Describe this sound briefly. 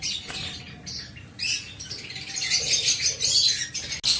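Caged African lovebirds chirping and squawking.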